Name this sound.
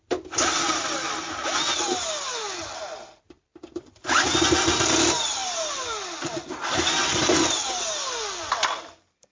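drill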